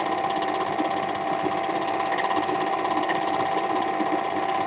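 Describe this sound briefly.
Cine film projector running steadily: a continuous mechanical whir with a constant hum.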